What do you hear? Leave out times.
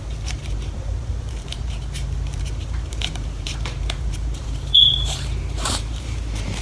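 Paper being handled and cut with scissors: quiet scattered rustles, snips and clicks over a steady low hum.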